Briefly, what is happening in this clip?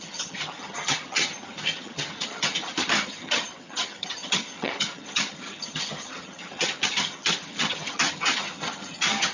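Corgi puppy playing.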